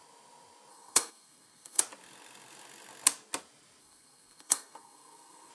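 Piano-key transport buttons of a late-1960s Sharp RD-426U cassette recorder clicking as they are pressed: five sharp clicks, two of them close together, over a low steady hiss, as the test recording is stopped and cued for playback.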